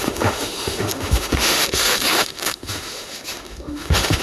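A cat pawing and clawing at cloth trousers: irregular scratching and rustling of fabric, loudest about two seconds in, with a few soft knocks near the end.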